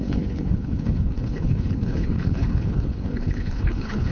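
Motorcycle engine running steadily while riding through heavy rain, with rain spattering on the camera and raincoat over the steady noise of the wet road.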